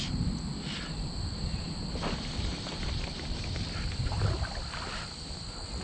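Crickets trilling steadily in two high, thin tones over a low rumble of wind and moving water.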